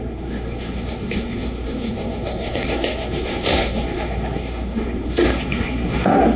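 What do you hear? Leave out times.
Kitchen handling sounds as a whole grouper is worked for filleting: soft rubbing and scraping with three knocks on the work surface.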